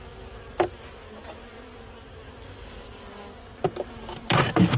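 Honey bees buzzing around an open hive, a faint steady hum. Over it come a sharp knock about a second in and a cluster of loud wooden knocks and scrapes near the end, as a hive frame is pried loose with a metal hive tool.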